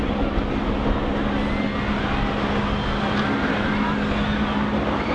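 Wind rumbling on the microphone over the murmur of a large outdoor crowd, with a steady low hum that stops near the end.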